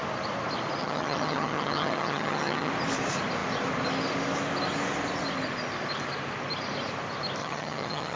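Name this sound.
fire extinguisher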